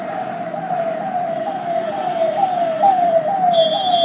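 A faint siren: a short falling tone repeating a little over twice a second, steady throughout, with a thin high steady tone joining near the end.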